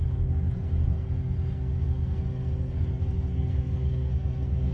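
Boat motor running steadily: a constant low drone that holds one pitch throughout.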